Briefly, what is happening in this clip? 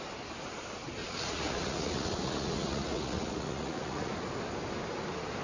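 Ocean surf.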